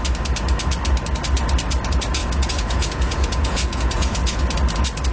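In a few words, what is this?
diesel locomotive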